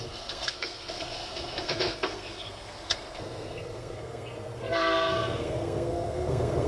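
Scattered light clicks, then one short train horn blast about four and a half seconds in, followed by the steady running rumble of a train.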